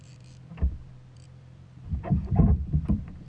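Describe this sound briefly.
Water slapping and knocking against a plastic fishing kayak's hull in loud irregular spells, over a steady low hum.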